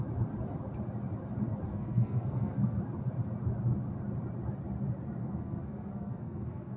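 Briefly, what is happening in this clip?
Steady rumble of a moving vehicle and the road traffic around it, heard from inside the vehicle.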